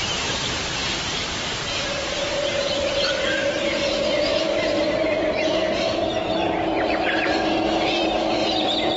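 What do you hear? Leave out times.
A sustained droning chord that swells in and fades out.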